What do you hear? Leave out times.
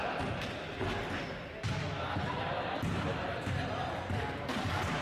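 Many voices chattering in a large sports hall, with repeated thuds of balls being kicked and bouncing on the court floor.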